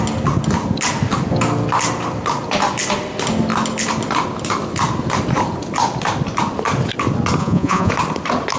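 Horse's hooves clip-clopping on cobblestones, a steady run of hoof strikes at about four a second.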